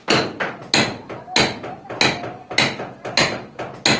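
Hammer driving nails into a wall with steady, evenly spaced blows, about seven strikes at roughly one and a half a second, each sharp with a short ring. The nails are fastening exposed surface wiring along the wall.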